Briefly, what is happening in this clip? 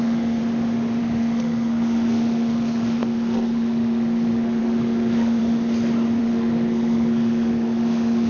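Steady machine hum at one constant pitch over a hiss of workshop noise, with a few faint clicks.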